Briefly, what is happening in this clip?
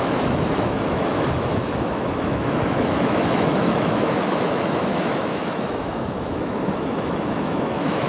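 Small waves on a large freshwater lake breaking and washing up onto a sandy shore.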